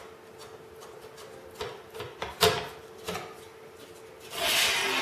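Aluminium aircraft nose rib being worked by hand on a bench with a small flange-bending tool: a few sharp metallic clicks and taps, then a longer scraping rub near the end.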